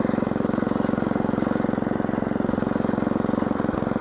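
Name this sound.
tiller engine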